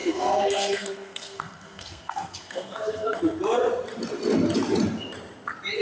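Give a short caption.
Table tennis rally: a few sharp clicks of the ball struck by paddles and bouncing on the table.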